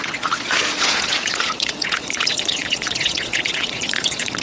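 Water spraying out of an open barb valve on a half-inch drip irrigation mainline and splashing onto the soil, flushing dirt out of the valve before the drip tape is connected. A steady splashing trickle.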